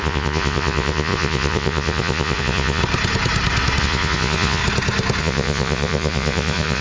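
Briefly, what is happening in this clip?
Neuson BS60Y trench rammer's two-stroke engine running, with a fast, even pounding beat.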